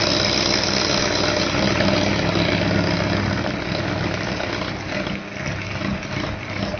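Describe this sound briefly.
Bosch electric hand mixer running, its beaters whisking flour and sugar into a wet batter in a ceramic bowl.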